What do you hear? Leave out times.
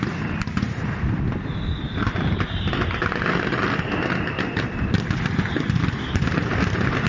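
Aerial firework display (castillo de fuegos artificiales): a continuous run of bursting shells, bangs and crackling.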